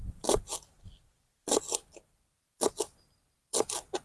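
Knife cutting through spring onions: short, crisp chops in quick pairs, about one pair a second, four times.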